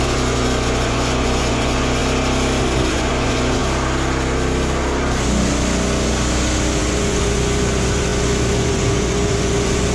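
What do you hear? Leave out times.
Gas-engine pressure washer running steadily, with the hiss of its high-pressure wand spraying water onto the truck's cab and wheel.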